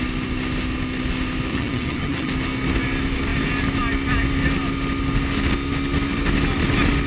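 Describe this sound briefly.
Sport motorcycle engine pulling away from low speed.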